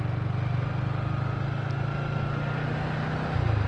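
Motorcycle engine running steadily while riding, heard from on the bike; about three and a half seconds in the engine note shifts and gets louder.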